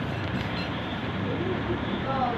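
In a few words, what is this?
cough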